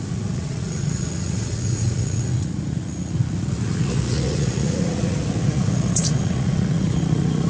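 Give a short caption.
Steady low rumble of motor-vehicle engines.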